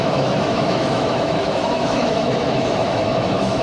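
Model diesel freight train running along layout track: a steady hum with a steady high whine, over even background noise.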